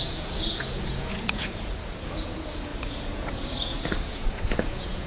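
Small birds chirping outdoors: short high calls repeated about twice a second, fading in and out over faint background noise, with a few sharp knocks near the end.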